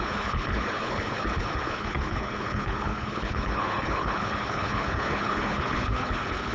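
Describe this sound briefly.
Ski-Doo Expedition 900 ACE snowmobile riding at a steady cruising speed, its three-cylinder four-stroke engine holding an even drone, with wind buffeting the microphone.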